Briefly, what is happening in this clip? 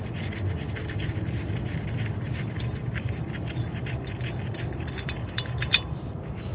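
Belt tensioner pulley spun by hand, its bearing turning with a steady low rumble while the glove scratches against the pulley.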